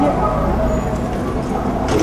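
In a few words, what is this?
door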